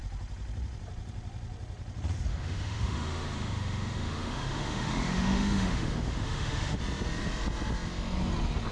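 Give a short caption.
Kawasaki Versys-X 300's parallel-twin engine ticking over low as the bike rolls off.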